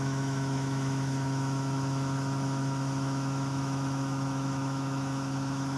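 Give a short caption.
New Holland combine harvester with a straw-making (tudi) attachment running steadily under load while harvesting wheat: a constant engine and threshing-machinery hum with a strong low tone.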